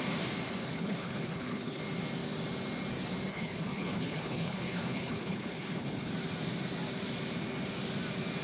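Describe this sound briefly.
Four Pratt & Whitney TF33 (JT3D) turbofans of a Boeing 707-based VC-137C running at low power while the jet taxis.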